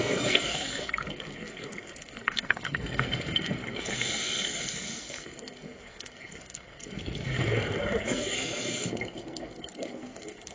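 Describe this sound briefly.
Scuba diver breathing through a regulator underwater: a hiss on each inhale.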